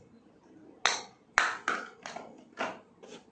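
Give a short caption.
Small hollow plastic balls dropping, bouncing and knocking together on a mat, a quick, irregular run of sharp clicks and clacks with short pauses between bursts.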